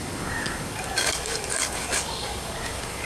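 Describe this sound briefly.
Sharp clicks and crunches of a blade cutting a magur catfish into pieces, coming in short clusters several times. Birds chirp faintly in the background.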